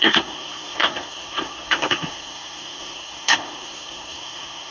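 Short clicks and light knocks of small metal and plastic parts being handled and fitted: an angle grinder's flange ring and nut going onto the spindle inside a plastic blower housing. About six clicks in the first two and a half seconds, then one sharper click about a second later.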